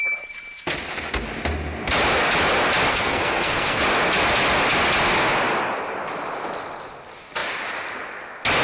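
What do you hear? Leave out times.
Rapid semi-automatic 9mm pistol fire from a Glock 17 in several fast strings of shots, with pauses between strings. Each shot rings on through the echo of an indoor range.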